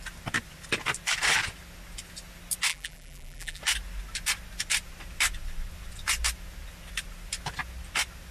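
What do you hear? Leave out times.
LEGO bricks being pulled apart and dropped into a plastic tub.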